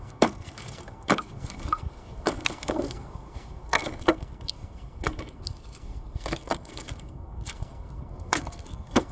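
Firewood and kindling cracking and snapping: about fifteen sharp wooden cracks at irregular intervals.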